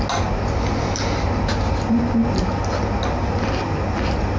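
Knife and fork clicking against a plate as food is cut: scattered light ticks, the sharpest about a third of a second in, over a low steady hum.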